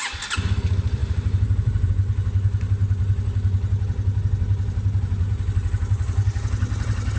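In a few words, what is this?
motorcycle engine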